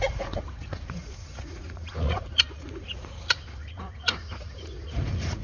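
Chickens clucking, with three short, sharp clucks about a second apart in the middle.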